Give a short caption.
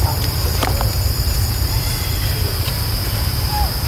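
Insects chirring steadily on one high continuous note, over a low steady rumble, with a few faint clicks.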